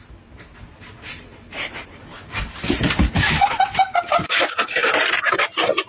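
A dog gives a quick run of short high whining notes, followed by a series of sharp knocks and scuffles.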